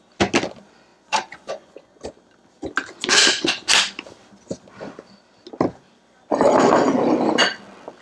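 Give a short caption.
Glass meal-prep containers clacking against each other and the counter as they are stacked, with plastic lids being pressed on and their locking tabs snapped shut.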